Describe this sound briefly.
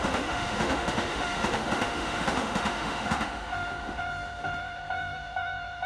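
Japanese level-crossing alarm ringing steadily in repeated dings while Keikyu electric trains pass over the crossing.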